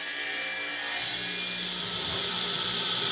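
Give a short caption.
Table saw running and ripping boards into narrow cabinet rails, the blade cutting steadily through the wood.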